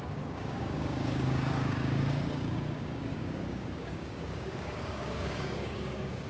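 Steady engine and traffic noise, with a low engine hum that swells about one and a half seconds in and then eases.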